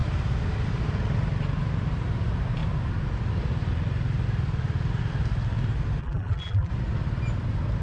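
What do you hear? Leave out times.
Motor scooter running at a slow crawl, heard from on board: a steady low rumble, with other scooters and street noise around it.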